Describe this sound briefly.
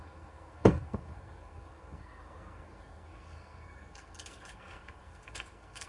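Knocks on the wooden log frame.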